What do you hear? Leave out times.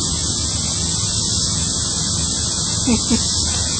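Steady high-pitched insect chorus with low rumbling noise underneath.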